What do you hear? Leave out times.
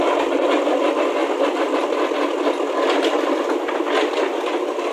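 JCB 3DX backhoe loader's diesel engine running steadily under load as the rear bucket digs and scrapes through stony rubble, with frequent clatter and knocks of rock against steel.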